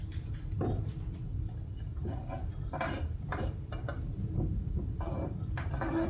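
A few light knocks and clicks of kitchen items being handled on the counter, the sharpest about half a second in, over a faint low hum.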